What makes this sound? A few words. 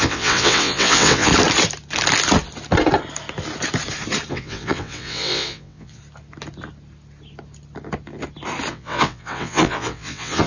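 plastic bag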